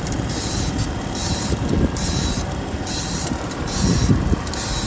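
A boat's outboard motor running steadily at trolling speed, heard as a continuous low rumble.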